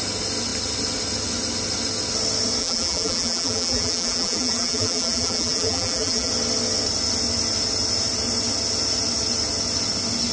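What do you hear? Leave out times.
Centre lathe turning a high-tensile steel (38MnVS6) bar into a hydraulic cylinder piston, the carbide tool cutting with a steady high hiss as chips come off.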